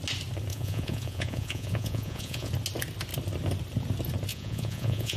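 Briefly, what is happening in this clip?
Wood fire of burning logs crackling.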